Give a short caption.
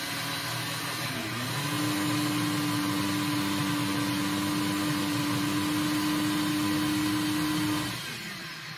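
Magic Bullet personal blender: a few knocks as the cup is pressed onto the base.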